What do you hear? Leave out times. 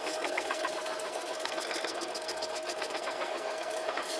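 Power hacksaw cutting through a threaded steel bolt under flood coolant: a steady hum with a fast, regular back-and-forth rhythm from the blade strokes.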